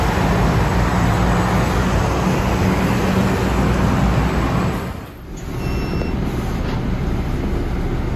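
Linkker LM312 electric bus pulling in at a stop amid road traffic noise; after a cut about halfway, steady road and motor noise heard inside the moving bus's cabin, with a short beep just after the cut.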